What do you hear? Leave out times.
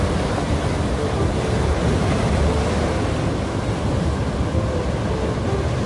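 Sea waves breaking and washing over a rocky shore: a steady rush of surf that swells and eases.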